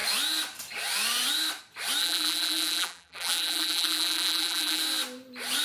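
Handheld power drill boring a hole through glued wooden popsicle sticks. It runs in short bursts with brief pauses between them, and its motor whine rises each time it spins back up to speed.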